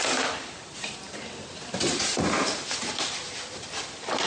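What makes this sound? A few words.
paper packaging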